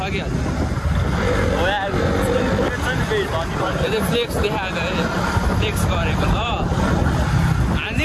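Wind buffeting the microphone as a heavy, steady low rumble, with voices talking underneath, while riding along in the open.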